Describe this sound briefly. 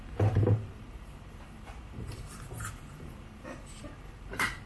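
Handling noises from small plastic model-train parts on a work mat.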